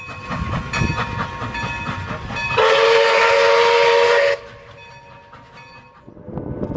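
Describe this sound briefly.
Steam locomotive sounds.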